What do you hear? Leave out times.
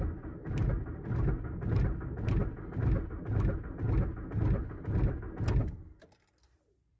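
Starter slowly cranking a frozen Volkswagen TDI diesel.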